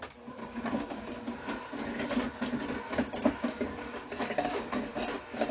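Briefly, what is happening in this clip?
Electric hand mixer running, its beaters creaming softened butter, sugar and vanilla in a stainless steel bowl.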